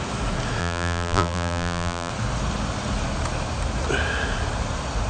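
Distant traffic from many cars, a steady low rumble of engines, with one sharp crack about a second in.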